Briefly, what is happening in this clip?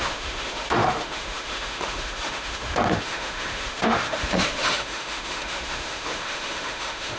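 A cleaver chopping through lamb ribs into a wooden cutting board: about eight sharp chops at uneven intervals, splitting the rib rack.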